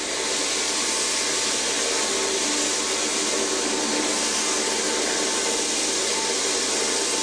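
Ruwac DS2720-EX explosion-proof industrial vacuum pulling air through a 3-inch hose and wand as it sucks up spilled coffee grains: a steady rushing hiss with a faint motor hum beneath.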